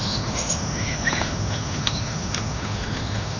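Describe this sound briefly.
Insects chirping.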